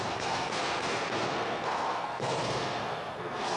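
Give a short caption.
Sparring in a boxing ring: irregular thuds and slaps of gloves and feet landing, over a steady noisy background hiss.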